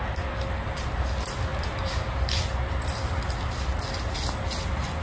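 Dog's paws rustling and crackling through dry fallen leaves, a scatter of short crackles over a steady low rumble.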